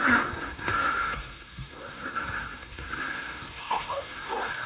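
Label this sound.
ambience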